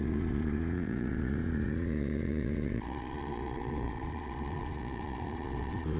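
12-volt electric air pump, powered from a car battery, switching on suddenly and running steadily as it inflates an inflatable boat through its hose. Its tone changes about two and a half seconds in and changes back near the end.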